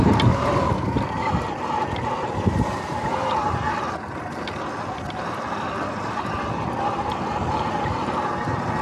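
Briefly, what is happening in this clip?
Sur-Ron X electric dirt bike riding over grass, dirt and mulch.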